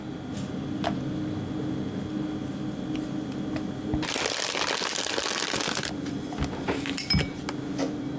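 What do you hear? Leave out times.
Plastic piping bag rustling and crinkling as it is handled and filled with batter, with scattered taps and clicks.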